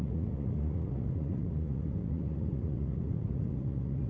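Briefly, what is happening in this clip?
Airbus A320-200 cabin noise from a seat over the wing while climbing after takeoff: the engines and airflow make a loud, steady, low rumble with a faint even hum.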